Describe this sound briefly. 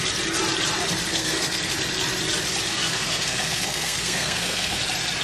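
Kitchen tap running steadily into a sink, rinsing baking soda and cleaning paste off a ceramic dish.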